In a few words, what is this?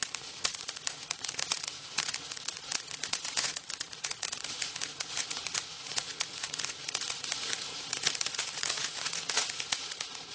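firework fountain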